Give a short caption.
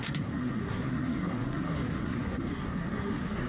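Steady engine and road hum inside a car's cabin as it moves slowly, with a few sharp clicks.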